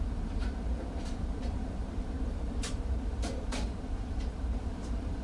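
A few sharp mechanical clicks, the loudest about three and a half seconds in, over a steady low hum: a circuit breaker being switched on to power the welder on 220 V.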